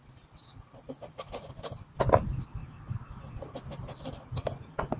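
Light, scattered clicks and taps of raw cashew nuts being picked up and handled, with a louder short animal call a little over two seconds in and a faint steady high-pitched whine.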